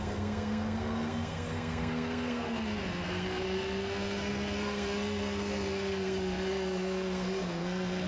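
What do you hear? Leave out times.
Diesel Dodge Ram pickup pulling a sled at full throttle.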